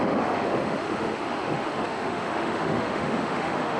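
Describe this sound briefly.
Airbus A320 jet engines running during the landing roll just after touchdown.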